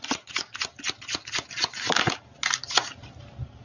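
A tarot deck being shuffled by hand: a fast run of crisp card clicks in the first second or so, then a few scattered snaps.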